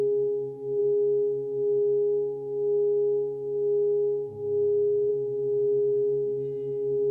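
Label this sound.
meditation tone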